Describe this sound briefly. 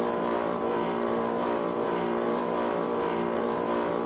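Air-conditioner outdoor unit running, its compressor and condenser fan giving a loud, steady hum made of several held tones. The compressor is noisy even with a new capacitor, which the technician takes as a sign that the compressor is failing and must be replaced.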